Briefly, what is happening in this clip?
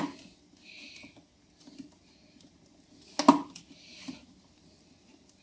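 A TV's plastic bezel clips snapping into place one after another: about ten sharp clicks at irregular intervals, with faint handling and scraping of plastic between them.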